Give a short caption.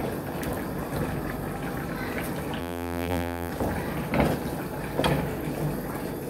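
Pieces of liver cooking in a non-stick frying pan with a quiet, steady bubbling sizzle.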